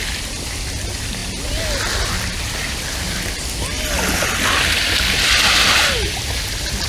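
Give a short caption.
Small waves washing gently onto a sandy beach, with a bird calling.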